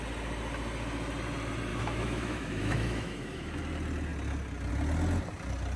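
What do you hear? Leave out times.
Caterpillar 426F backhoe loader's diesel engine running under work, its note rising and falling as it is worked.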